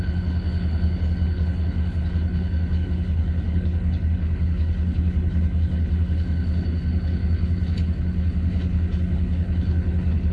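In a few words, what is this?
locomotive engine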